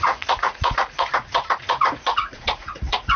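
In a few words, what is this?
farm animals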